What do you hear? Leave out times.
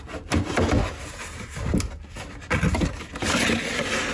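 Packaging being handled: paper and plastic sachets and a paper bag rustling and crinkling, with scattered knocks and clicks of items set down.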